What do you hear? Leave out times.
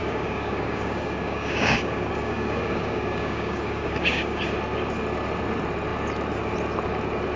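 Motorcycle engine running steadily while riding, with continuous road noise.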